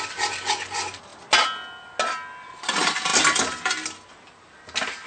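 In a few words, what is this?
wok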